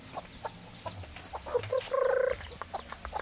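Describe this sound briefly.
Domestic chickens clucking.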